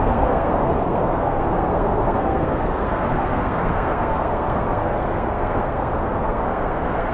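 Steady low rushing noise that slowly grows quieter.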